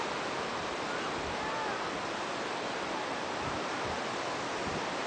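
Ocean surf on a shallow sandy beach: a steady, even rush of waves, with some wind buffeting the microphone.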